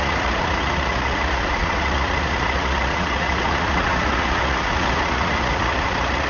Kidričeva, Nova Gorica, Slovenia - Sound of car's engine
Siting on a bench near the road recording the engine of a car parked nearby.